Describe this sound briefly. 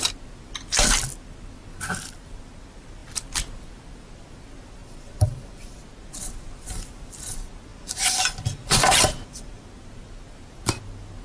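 Food-preparation handling noises.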